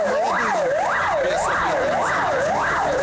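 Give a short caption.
Emergency vehicle siren in a fast yelp.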